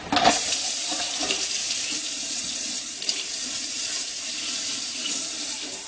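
A steady stream of hot water running for about six seconds. It starts with a knock about half a second in and stops shortly before the end. The water is being added to rhassoul clay mud that has set too thick, to thin it.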